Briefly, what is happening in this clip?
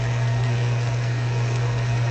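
Steady low electrical hum with a faint hiss under it, mains hum of the kind a webcam microphone picks up.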